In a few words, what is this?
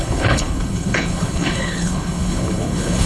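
room noise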